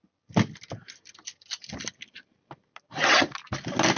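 Gloved hands handling a cardboard hockey card hobby box: scattered light taps, scrapes and rustles, with a longer rustle about three seconds in and a sharp tap about four seconds in.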